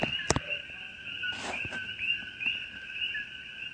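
Night chorus of many coqui frogs giving their two-note "ko-KEE" calls, a lower note followed by a short rising chirp, overlapping several times a second. A sharp click sounds about half a second in, and a brief rustle near the middle.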